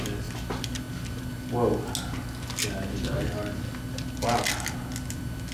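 A few short exclamations, "whoa" and "wow", over a steady low room hum, with scattered small sharp clicks and handling noises in between.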